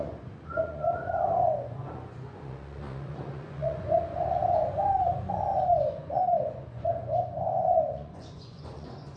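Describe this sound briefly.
Spotted dove cooing: three bouts of repeated coo notes with short pauses between them.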